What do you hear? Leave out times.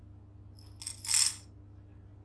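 Small seashells dropped by hand into a stemmed glass, clattering and clinking against the glass.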